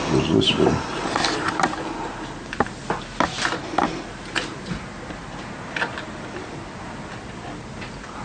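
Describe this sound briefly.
Short sharp plastic clicks and taps of wire-harness connectors being handled and fitted onto a heat press's control board.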